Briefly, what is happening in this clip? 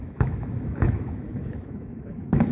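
Aerial firework shells bursting overhead: about ten sharp bangs at uneven intervals, some in quick pairs.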